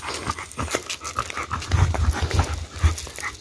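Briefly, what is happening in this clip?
A bully-breed dog panting hard as it pulls on a leash, with the heavy metal chain leash clinking.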